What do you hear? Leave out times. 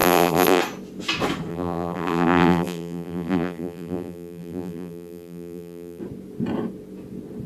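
Scattered light clicks and taps of pie-crust edging: a fork and fingers pressing the dough rim down onto a pie dish.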